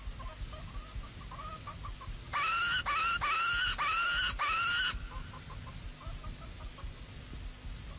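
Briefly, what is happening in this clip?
A young monkey's high, shrill calls.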